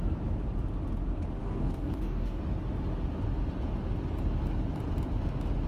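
Sprinter passenger van cruising on the highway, heard from inside the cab: a steady low rumble of road and engine noise.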